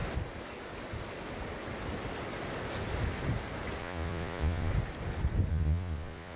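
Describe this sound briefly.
Wind buffeting the microphone in uneven gusts over the steady rush of a fast, choppy river.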